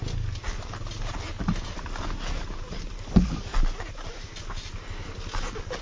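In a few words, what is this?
motorcycle engine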